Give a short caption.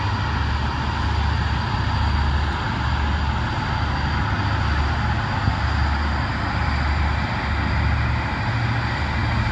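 Towboat's diesel engines running under load as it pushes a barge tow upriver: a steady, loud low throb with a rushing haze above it.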